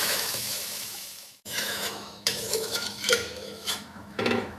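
Masala frying in oil in a kadai, sizzling as a wooden spoon stirs it and fading out. After a break about one and a half seconds in, a wooden spoon stirs and scrapes through watery gravy in the pan in short strokes with light clicks.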